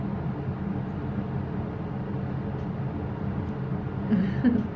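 Steady low mechanical hum with a light hiss, like a running fan or appliance motor, with a brief faint voice about four seconds in.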